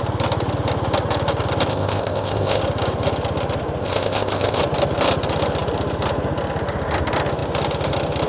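Small vehicle engine running steadily on the move, its even firing pulses forming a low drone, with light wind and road noise and a few brief clicks.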